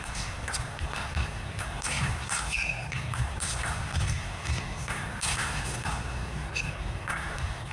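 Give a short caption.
Table tennis rally: the celluloid ball clicking sharply off bats and table in a long exchange between a defensive chopper and an attacker, with a few short squeaks of shoes on the court floor.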